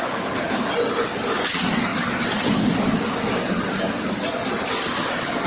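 Youth ice hockey game in play: a steady scraping hiss of skates on ice, with a sharp knock about one and a half seconds in and voices in the background.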